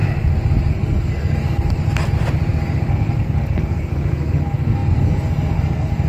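Steady low background rumble with a faint steady hum above it and a few light clicks.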